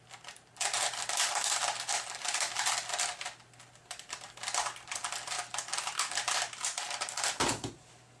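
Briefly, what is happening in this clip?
A Type A 3x3 speedcube turned rapidly by hand through a timed solve: a fast, uneven clatter of plastic layer turns with a few short pauses.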